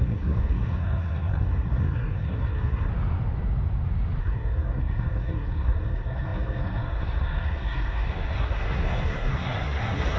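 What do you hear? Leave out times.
Jet airliners on final approach passing low overhead.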